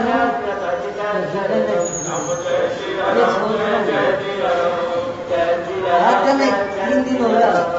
Soundscapes > Urban
Loud India (Gita Bhavan Ashram)
Temple, bells, Hinduism, Yoga, Hindu